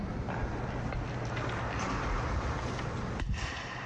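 Ice-rink practice sounds: a steady low hum and the hiss of skates on ice, broken by several sharp cracks of pucks and sticks, the loudest a little before the end. Near the end a goalie's skates and pads scrape across the ice as he pushes from post to post.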